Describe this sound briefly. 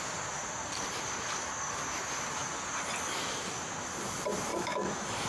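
Insects chirring steadily in a high, thin drone.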